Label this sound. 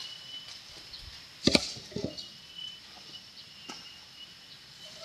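wood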